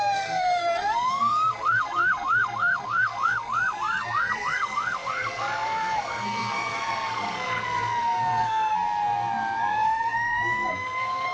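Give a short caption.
Fire engine sirens sounding together, several pitches overlapping.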